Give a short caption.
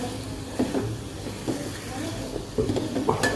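Lemon pieces sizzling in hot oil while a spatula stirs them, scraping and clicking against the metal kadai in irregular strokes.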